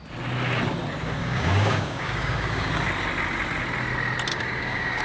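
Hummer H1 engine running at low speed as the truck drives slowly, a low steady drone. A steady high whine joins about one and a half seconds in, and a few light clicks sound near the end.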